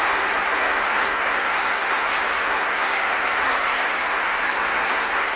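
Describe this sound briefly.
A large audience in a hall applauding steadily.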